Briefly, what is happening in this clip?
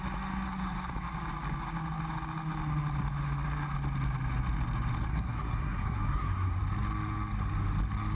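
Comer cadet kart's single-cylinder two-stroke engine running at race speed, its pitch falling off and climbing again several times as it slows for corners and accelerates out, with other karts' engines close ahead.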